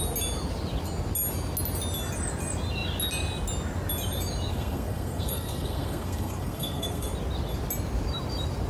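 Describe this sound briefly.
A hanging sculpture of dozens of keys on strings, clinking and tinkling against each other like a wind chime.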